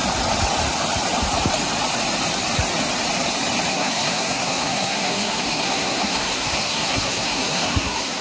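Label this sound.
stream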